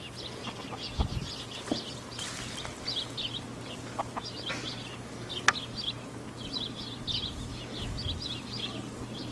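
Birds chirping: many short, high calls repeating throughout, with one sharp click about five and a half seconds in.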